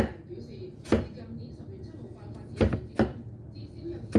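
Cleaver chopping a tomato on a wooden chopping board: about five sharp knocks of the blade striking the board, unevenly spaced.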